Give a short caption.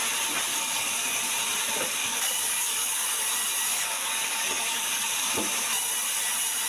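Sawmill band saw running steadily as a log slab is fed through and sawn into a plank, an even loud noise with a few steady tones. A few light knocks of timber being handled come in now and then.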